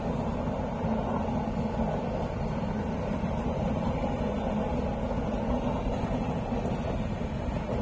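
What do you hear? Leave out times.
Passenger coaches of the Yesvantpur–Bikaner Express rolling past on a sharp curve with a steady heavy rumble.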